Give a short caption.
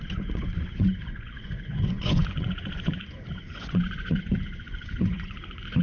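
A steady chorus of calling frogs at night, with irregular close knocks and thumps throughout.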